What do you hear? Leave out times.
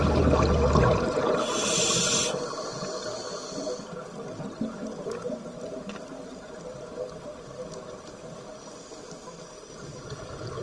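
Scuba regulator breathing underwater.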